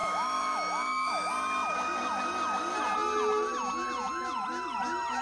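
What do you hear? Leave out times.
Several fire engine sirens sounding at once, overlapping: slow rising-and-falling wails mixed with fast yelps.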